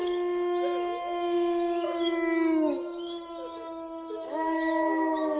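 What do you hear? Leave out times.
Several wolves howling together in chorus.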